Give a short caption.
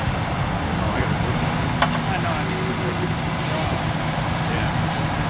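Modified Jeep Wrangler's engine revving in repeated bursts, pitch climbing and falling, as it claws up a steep dirt hill.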